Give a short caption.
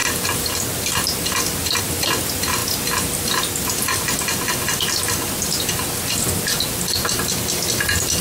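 Water trickling and dripping in a ceramic pet drinking fountain, with many small irregular ticks and drips and a few louder splashy patches.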